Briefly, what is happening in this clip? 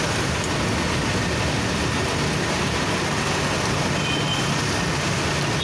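Bus diesel engine idling: a steady, loud low drone.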